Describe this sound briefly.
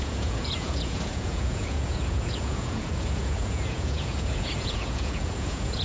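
Open-field ambience.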